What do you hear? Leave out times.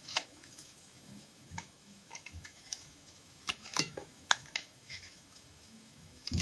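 A utility-knife blade shaving slices off a firm bar of stuck-together soap scraps: irregular crisp, crunchy cuts, some coming in quick runs.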